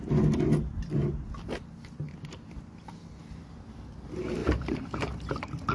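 Water glugging out of the neck of a plastic water bottle and splashing onto a concrete sidewalk, starting about two-thirds of the way in as a quick run of gurgles and splatters.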